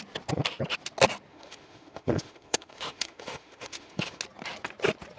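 Irregular clicks, knocks and light scrapes as a small electric water heater is handled: a cordless impact driver set down, the heater stood upright and its top cover worked loose by hand.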